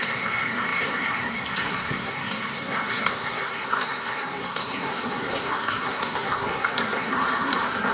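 Live experimental noise performance: a steady water-like noise texture with scattered short high blips and a low hum, cut by a sharp click that repeats about every three-quarters of a second.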